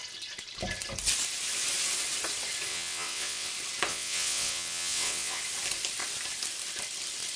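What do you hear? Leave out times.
Stir-frying in a wok: a spatula scrapes and clicks against the pan over a light sizzle of eggs in oil.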